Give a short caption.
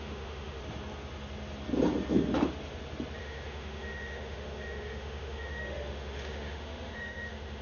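Ponsse Elephant King forwarder running steadily while its hydraulic crane works.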